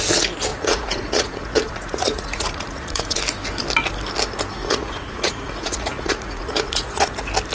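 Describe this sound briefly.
Close-up mouth sounds of a man eating a spicy raw shrimp and seafood salad.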